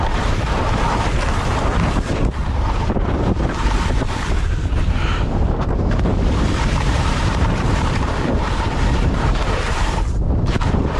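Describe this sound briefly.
Heavy wind buffeting the microphone of a skier's camera during a fast downhill run, mixed with the hiss and scrape of skis on soft, chopped-up spring corn snow.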